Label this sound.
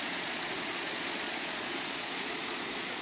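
river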